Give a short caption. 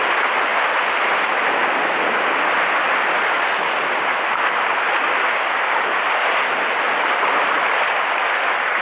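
Sea surf washing against a rocky shoreline, a steady rushing noise with no breaks.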